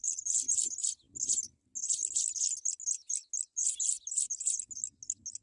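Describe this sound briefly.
African pipit nestlings giving high, rapid begging calls in quick runs.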